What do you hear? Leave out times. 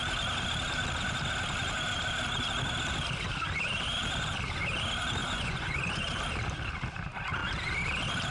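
Arrma Granite 4X4 RC truck's electric motor and drivetrain whining, rising in pitch again and again as the throttle is punched while it slides on snow, heard from a camera mounted on the truck, over a steady low rumble.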